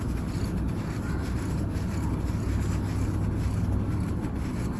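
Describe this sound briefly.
Steady low background rumble with faint scattered light ticks and rubbing.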